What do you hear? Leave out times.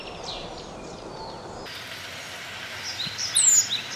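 Small birds chirping: quick runs of short, high, repeated chirps, overlapping and coming in clusters throughout.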